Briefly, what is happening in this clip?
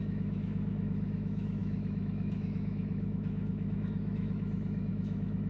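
Engine of a 1950 Bombardier B12 snow bus idling steadily, an even low-pitched running with no revving.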